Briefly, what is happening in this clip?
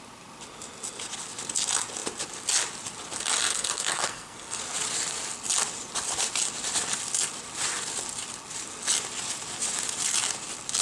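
A kitchen paper towel being torn by hand in irregular rips of varied length, with crumpling of the torn pieces.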